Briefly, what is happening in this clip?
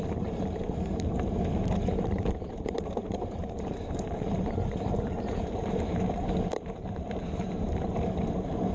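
Steady, muffled rumble of a mountain bike ridden fast along a dirt trail, picked up by a camera riding along: tyre noise and wind on the microphone, with scattered knocks from bumps in the trail.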